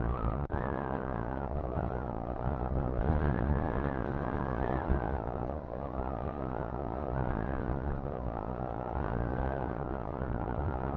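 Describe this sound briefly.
Wind buffeting a camera microphone on a flying sport kite: a steady, dense rumble.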